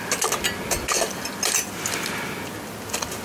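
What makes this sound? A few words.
crucible tongs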